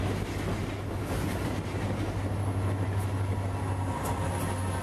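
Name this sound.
freight train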